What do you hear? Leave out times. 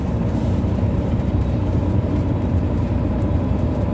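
The Caterpillar C13 diesel engine of an MCI D4500CL coach, heard from on board while the bus is under way.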